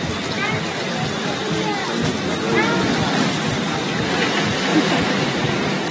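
Indistinct voices talking over a steady wash of sea water.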